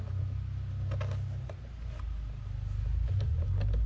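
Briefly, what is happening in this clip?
Plastic trim cover being pressed and fitted into place over the rear suspension top.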